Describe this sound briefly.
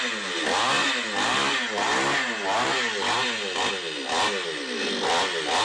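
Two-stroke chainsaw engine revved over and over.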